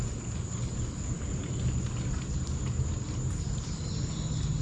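Outdoor creek ambience: a steady low rumble with a thin, steady high-pitched insect drone over it.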